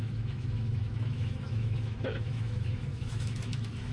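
Steady low machine hum, with one short, brief higher sound about two seconds in.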